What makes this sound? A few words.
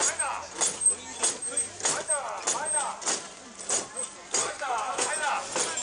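mikoshi procession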